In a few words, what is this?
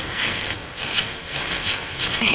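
wooden staff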